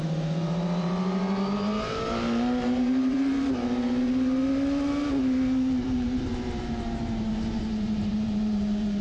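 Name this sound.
motorcycle engine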